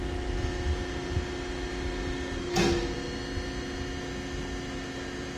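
Baykal APH 3710-220 hydraulic press brake switched on and idling, its hydraulic pump unit giving a steady hum, with one sharp click a little under three seconds in.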